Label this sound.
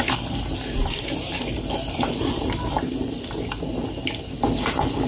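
simmering pot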